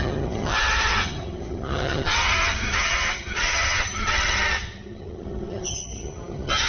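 Macaws squawking: a run of about six loud, harsh calls, each under a second long, with short gaps between them.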